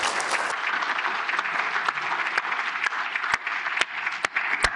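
Audience applauding steadily, with sharper single hand claps close to the microphone in the second half.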